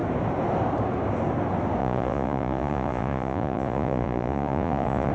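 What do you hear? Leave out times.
Twin jet engines of a Southwest Airlines Boeing 737 climbing away after takeoff, a steady rumble.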